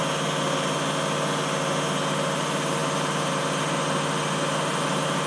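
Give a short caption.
Steady mechanical hum with an even hiss over it, unchanging, with no distinct knocks or clicks.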